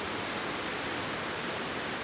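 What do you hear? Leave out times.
Fox River spilling over a low dam at normal flow: a steady, even rush of water tumbling over the crest and churning white below.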